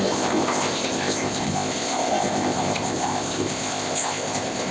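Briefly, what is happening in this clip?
Twin-shaft concrete mixer of a batching plant running, its paddle arms churning and slapping through wet concrete in a steady, dense churning clatter.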